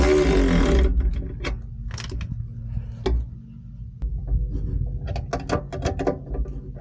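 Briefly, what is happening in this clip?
Air bag bracket bolts being run down with a socket ratchet.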